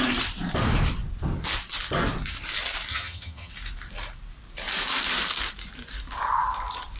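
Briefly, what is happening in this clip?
American Hairless Terrier puppies playing together: short growls, squeaks and whines among scuffling paws and rustling paper.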